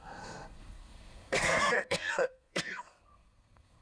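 A man coughing and clearing his throat: a breath in, then one loud harsh cough about one and a half seconds in, followed by two short ones.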